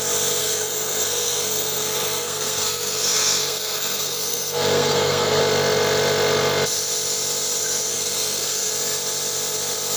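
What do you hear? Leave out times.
Gravity-feed paint spray gun hissing as it sprays paint onto sheet metal, over a steady motor hum; the hiss swells louder for a couple of stretches.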